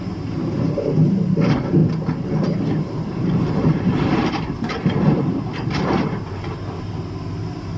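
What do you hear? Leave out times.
Liebherr 944 crawler excavator's diesel engine running steadily while the bucket digs and dumps rock, with stones clattering and scraping in repeated bursts.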